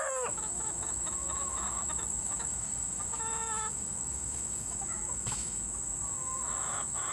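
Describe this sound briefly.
Young rooster still learning to crow.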